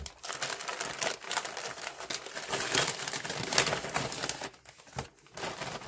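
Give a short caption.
Plastic mailer bag crinkling and rustling in bouts as it is handled and its contents are pulled out.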